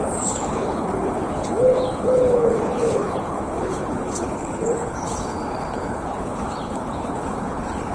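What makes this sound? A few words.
pigeon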